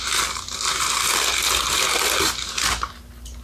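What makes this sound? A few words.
plastic bag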